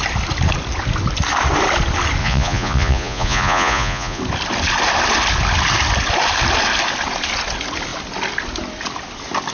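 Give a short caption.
Splashing and sloshing in shallow, muddy pond water as people wade and grope through it by hand for fish.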